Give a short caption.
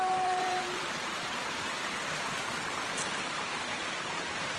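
Heavy rain falling steadily as an even hiss.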